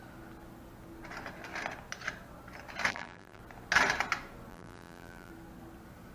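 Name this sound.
surgical instruments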